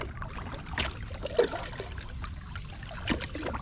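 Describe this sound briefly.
Small waves lapping and splashing against a plastic kayak hull as it moves across a lake, in many small irregular splashes with a few sharper slaps. A steady low rumble of wind on the microphone runs underneath.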